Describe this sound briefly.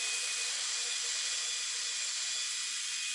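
Cordless drill driver with a small twist bit running steadily, boring a screw pilot hole into a wooden door frame beside a concealed-hinge cup bore.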